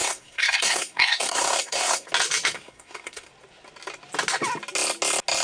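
Hammer striking a wood chisel again and again, chopping out the shallow recess for a door latch plate in the edge of a timber door. Sharp knocks in quick clusters, a brief lull a little past halfway, then another run of blows.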